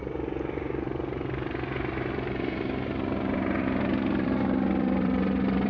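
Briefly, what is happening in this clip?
Mi-24P attack helicopter flying low overhead.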